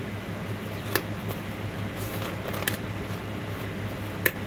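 Copper-foiled sea glass pieces being handled, giving three short, sharp clicks over a steady low hum.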